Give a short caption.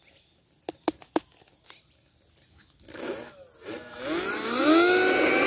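Small brushless electric motor (2206, 1500 kV) of a foam RC plane turning a 10x4.5 propeller.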